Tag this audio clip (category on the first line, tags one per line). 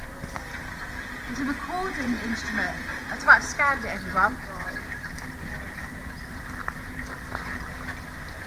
Soundscapes > Nature
sound-installation
artistic-intervention
raspberry-pi
phenological-recording
alice-holt-forest
natural-soundscape
weather-data
Dendrophone
field-recording
nature
data-to-sound
soundscape
modified-soundscape